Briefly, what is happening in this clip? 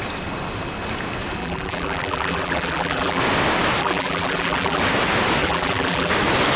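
Recorded ocean waves washing in.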